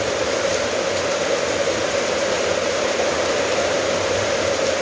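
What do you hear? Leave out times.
Steady rain falling on corrugated metal roofing and a wet yard, an even, unbroken hiss.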